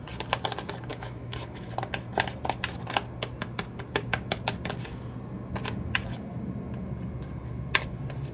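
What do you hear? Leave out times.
Tiny plastic spoon clicking and scraping against a plastic candy mold tray while spreading gummy mix into the molds.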